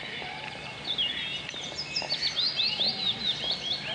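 Small songbirds chirping and singing: quick, high, repeated notes that start about a second in and carry on, with one sharp click near the middle.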